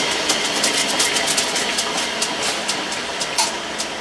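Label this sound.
lathe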